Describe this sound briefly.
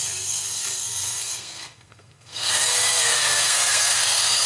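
Ryobi cordless drill spinning a buffing pad against a painted motorcycle helmet to polish out sanding scuffs. The motor whine starts and stops in four runs, rising in pitch as each run spins up and sagging briefly when the pad is pressed harder.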